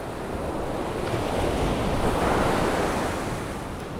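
Ocean surf breaking and washing up the sand, one wash swelling to its loudest about two seconds in, with wind buffeting the microphone.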